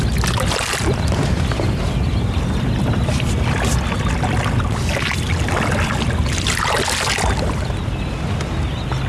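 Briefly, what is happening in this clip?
Small flat-bottomed boat gliding over calm water: a steady low rumble of water along the hull.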